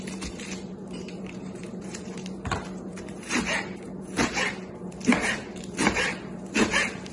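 Kitchen knife slicing through bunched spinach leaves on a cutting board. About eight strokes start about two and a half seconds in, a little under one a second, each ending in a knock of the blade on the board. A steady low hum runs underneath.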